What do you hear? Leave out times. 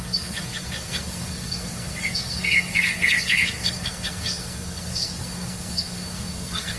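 Small birds chirping and twittering in short, quick notes.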